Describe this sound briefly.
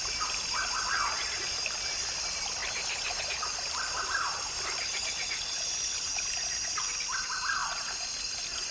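Rainforest brook recording: water trickling steadily over stones, under a steady high-pitched buzzing.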